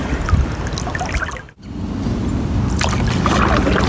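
Water lapping and trickling against a canoe's hull, a soft steady wash with a low rumble and a few small drips. The sound drops out briefly about halfway through, then resumes.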